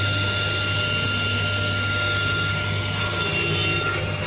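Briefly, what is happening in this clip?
Table saw running at full speed with a steady high whine, its blade tilted for 45° mitres, cutting through short wooden box sides several times on a mitre sled: each cut adds a brief noisy rasp over the whine.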